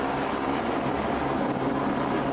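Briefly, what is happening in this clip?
Helicopter running steadily, a continuous drone of engine and rotor.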